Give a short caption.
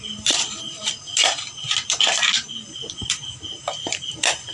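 A metal spoon scraping and clinking against a stainless steel pot as thick wet masala paste is scooped out, in irregular short scrapes and taps.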